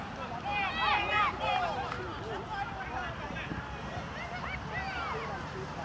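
Indistinct shouting and calling from players and spectators, many overlapping voices, with a low wind rumble on the microphone.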